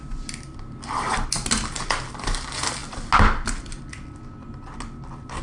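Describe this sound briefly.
Trading card packs being torn open and their wrappers crinkled, with cards handled and shuffled.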